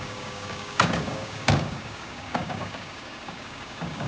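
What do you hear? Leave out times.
A recycling cart banging against the hopper of a Heil rear-loader garbage truck as the cart tipper dumps it, several sharp knocks.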